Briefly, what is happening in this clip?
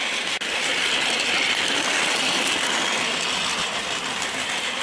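Small motorized Daiso toy train (a 201-series Chuo Line model) running on plastic track, its little motor whirring as its wheels clatter over the rail joints.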